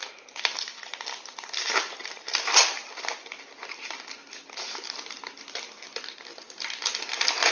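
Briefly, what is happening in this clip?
Plastic shrink wrap on a trading card box crinkling and being crumpled by hand in irregular bursts as the sealed box is unwrapped and opened.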